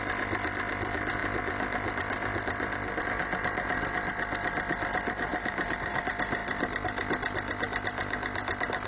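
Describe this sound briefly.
Ultrasonic cleaning bath running, a steady, loud, hissing buzz. Inside it, a Bosch common-rail fuel metering solenoid valve is being pulsed by a PWM signal generator to flush out dirt that had jammed it, adding a fast, even chatter.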